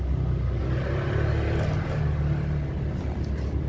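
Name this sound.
motor scooter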